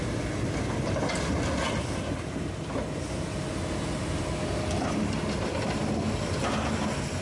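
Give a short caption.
Diesel engines of heavy earthmoving machinery running steadily under load, mainly hydraulic excavators at work.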